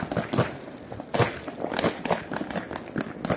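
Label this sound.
fireworks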